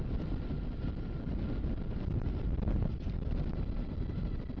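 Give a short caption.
Wind buffeting the microphone of a moving bike rider: a loud, steady low rumble.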